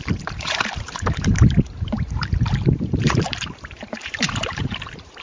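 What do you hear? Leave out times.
Hands and bare feet working through wet mud and shallow water: irregular squelching and sloshing.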